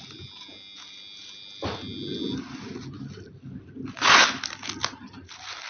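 Plastic bubble wrap crinkling and rustling as hands handle and unwrap a package, with one loud, short burst of rustling a little past the middle.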